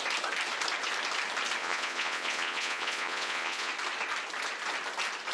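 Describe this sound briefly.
Audience applauding in a room: many people clapping together, starting abruptly and holding steady.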